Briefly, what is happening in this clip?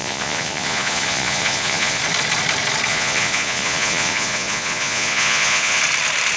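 Rotax 912 flat-four engine of an ultralight trike running steadily on the ground with its pusher propeller turning.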